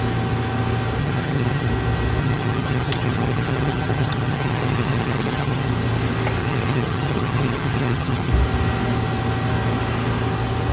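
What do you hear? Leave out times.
2007 Mazak Nexus QTN 250MSY CNC lathe running.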